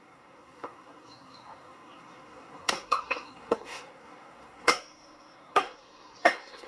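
Hatchet splitting firewood on a log chopping block: about ten sharp, irregular knocks, some with a brief ringing tail.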